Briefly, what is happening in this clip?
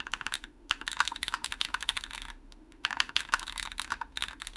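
Typing on a Duck Orion V2.5 custom mechanical keyboard with lubed Cherry MX Black Hyperglide linear switches in an aluminum plate, GMK keycaps and no foam.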